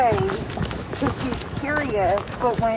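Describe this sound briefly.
Indistinct high voices over footsteps on a leaf-covered dirt trail.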